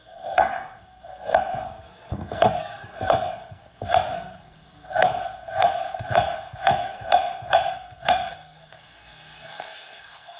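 Knife chopping rainbow carrots on a cutting board: about a dozen sharp knocks, slow at first, then about two a second, stopping near the end.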